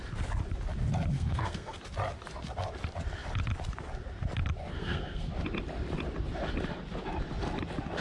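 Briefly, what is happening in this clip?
Footsteps of a person walking across grass and dirt: a steady run of footfalls over a fluctuating low rumble.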